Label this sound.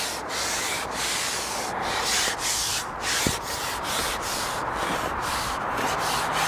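fishing pole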